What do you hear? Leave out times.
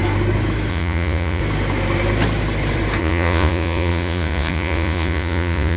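JCB 3DX backhoe loader's diesel engine running steadily while the backhoe arm and bucket push and lift a heavy log, with a few sharp knocks from the bucket against the wood.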